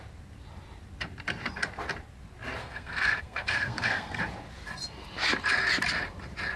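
Hands handling metal misting-pump fittings: scattered light clicks and scrapes as the bulkhead assembly is refitted and its big outer nut threaded on by hand.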